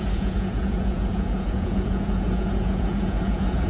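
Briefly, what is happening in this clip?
Canadian National diesel freight locomotives approaching and passing, a steady low engine rumble that grows louder as they come close.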